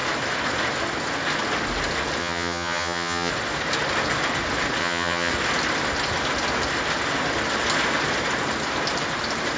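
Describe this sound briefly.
Steady rain falling on garden plants and the ground around them: an even, unbroken hiss of many drops that holds at the same strength throughout.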